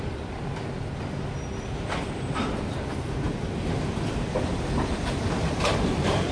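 New York City subway train coming in, its steel wheels clacking over rail joints and growing steadily louder, with the clacks starting about two seconds in.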